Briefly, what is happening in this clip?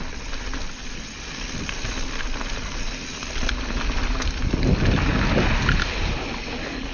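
Mountain bike riding along a dirt singletrack trail: a steady rumble of tyres on dirt.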